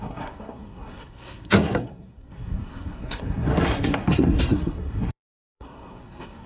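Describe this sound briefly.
Scrap metal being handled in a pickup truck bed.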